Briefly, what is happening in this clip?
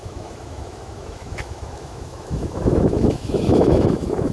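Wind buffeting the microphone outdoors, in irregular gusts.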